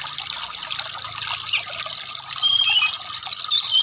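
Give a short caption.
Brown-chested jungle flycatcher singing: a continuous string of short, varied whistled phrases, over the steady trickle of a shallow stream.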